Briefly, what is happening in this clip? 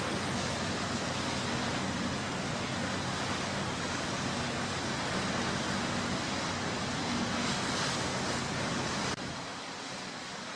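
Wind and rushing water on the deck of a moving harbour ferry, over a low steady engine drone.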